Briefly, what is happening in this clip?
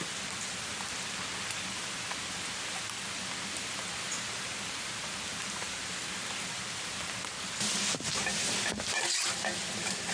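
Steady rain falling, an even hiss with scattered sharper drops.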